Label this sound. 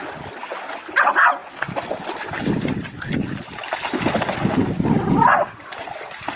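dog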